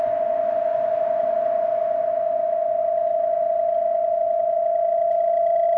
Havenkant, Leuven, Belgien - Leuven - Maaklerplek - sound installation
Near the street side of the Havenkant - the sound of a sound installation by Amber Meulenijzer entitled "Saab Sculpzure VI" - part of the sound art festival Hear/ Here in Leuven (B).The sound of an old Saab car with several speakers on top of the roof.
international sound scapes & art sounds collecion
Vlaanderen, België / Belgique / Belgien, 23 April 2022